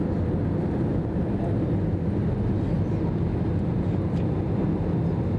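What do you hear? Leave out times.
Loud, steady rumble of a jet airliner's wing-mounted turbofan engines and rushing air, heard inside the cabin.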